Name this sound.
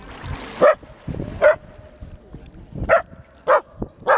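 dog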